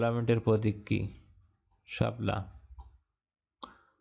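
A man speaking in Bengali, reading quiz questions aloud in two short stretches, then a single sharp click near the end, a computer mouse click.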